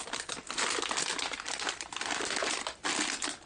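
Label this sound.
snack bag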